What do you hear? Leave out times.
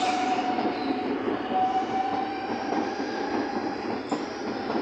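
CPTM Série 7500 electric multiple-unit train pulling away and running past.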